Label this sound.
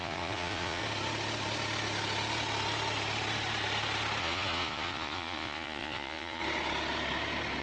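motorcycle engine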